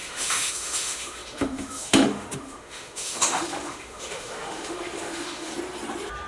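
Dishes washed by hand in a stainless-steel sink: a sponge scrubbing a wet plastic plate with water splashing, and a couple of sharp knocks a little over one and a half seconds in as the plate meets the sink. A few steady tones come in near the end.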